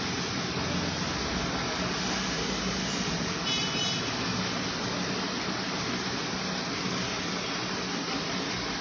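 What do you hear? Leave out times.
Steady hiss of background noise with a faint low hum running under it, unchanging in level.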